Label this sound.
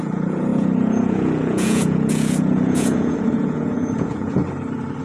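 spray gun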